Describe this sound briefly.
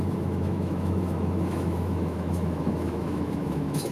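Medium-size route bus heard from inside the cabin.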